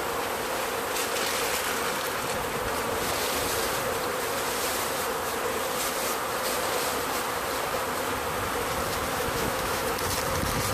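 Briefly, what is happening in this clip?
Honey bees buzzing in front of the hive entrance as many young bees make their orientation flights: a steady, continuous hum of wings.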